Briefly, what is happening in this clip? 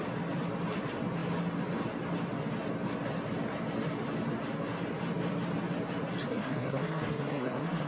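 A steady mechanical hum, a low drone under an even hiss, holding level with no distinct strikes.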